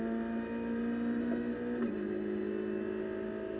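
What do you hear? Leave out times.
Renault Clio Cup race car's four-cylinder engine at full throttle, heard from inside the cockpit, accelerating up through the gears. The pitch climbs steadily and drops sharply with three quick upshifts.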